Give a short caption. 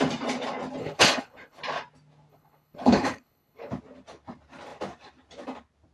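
Tools and hardware being handled and rummaged through by hand: irregular clattering, knocking and rustling.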